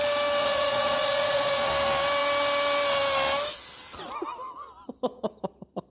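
Makita 40V XGT cordless hammer driver-drill in hammer mode boring a 6 mm hole into concrete with a masonry bit: a loud, steady, high-pitched buzz for about four seconds that stops abruptly. After it, a man's short breathy laughs.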